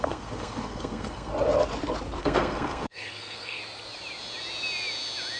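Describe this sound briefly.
Outdoor nature ambience.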